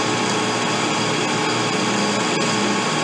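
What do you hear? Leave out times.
Metal lathe running under power feed while a high-speed-steel boring bar takes a light single-point pass, about five thousandths deep, inside a stainless steel rifle barrel's bore, truing it before chambering. It is a steady machine whir with several constant tones that holds unchanged throughout.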